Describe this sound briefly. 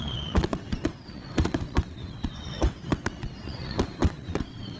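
Aerial firework shells bursting in a rapid barrage.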